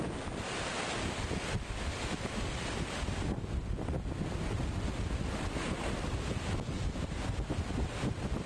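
Strong storm wind gusting and buffeting the microphone, with rough surf washing ashore underneath. The noise is loud and unbroken and rises and falls with the gusts.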